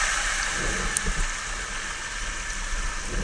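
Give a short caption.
Ocean surf breaking and washing over a rocky shoreline as a steady loud hiss.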